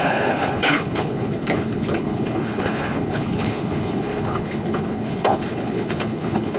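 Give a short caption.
Occasional sharp clicks and light clatter of plastic parts and wire connectors being handled and fitted during projector reassembly, over a faint steady hum.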